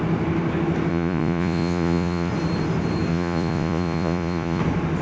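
Iveco Crealis city bus running, a steady drone with a low hum. Faint, short high-pitched chirps come and go about one and a half seconds in.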